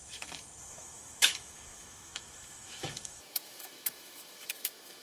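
Steel shovel blade scraping into soil and tossing it into a trench, with a few sharp scrapes or strikes, the loudest about a second in. In the second half come lighter scattered ticks of dirt clods and small stones landing.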